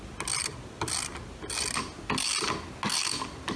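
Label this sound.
ratchet wrench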